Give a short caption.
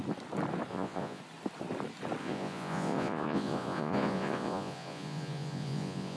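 Wind rushing over the microphone of a phone mounted on a moving bicycle, with road noise and a few louder swells.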